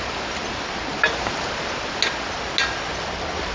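Three sharp metallic clinks, the second about a second after the first and the third half a second later, each with a brief ring, over a steady hiss.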